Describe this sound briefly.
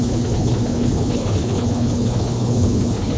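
Compressed-air spray gun hissing as it sprays base coat, over the steady hum and rush of the paint booth's airflow.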